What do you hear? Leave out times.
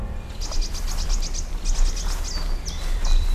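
A songbird singing.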